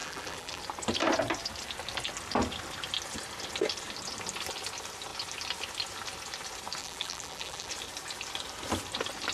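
Eggs frying in a nonstick skillet on a gas stove: a faint, steady sizzle with fine crackling, and a few sharper clicks about one, two and three and a half seconds in.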